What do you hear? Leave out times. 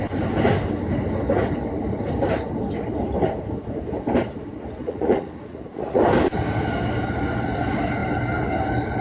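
Electric train running on the rails, heard inside the passenger carriage: a steady rumble with occasional knocks.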